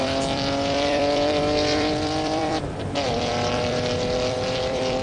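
Car engine pulling under acceleration, its pitch climbing steadily, then a short break and a drop in pitch about three seconds in as it shifts up, running on steadily in the next gear. Road and tyre noise underneath, heard from inside the cabin.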